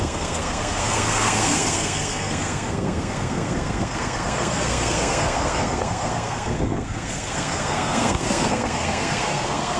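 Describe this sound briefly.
Fast highway traffic going past, trucks and cars rushing by one after another in swelling waves of road noise, with wind on the microphone.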